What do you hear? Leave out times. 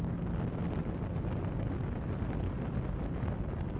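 Wind rushing over the microphone of a sport motorcycle at road speed, with the engine's steady hum underneath.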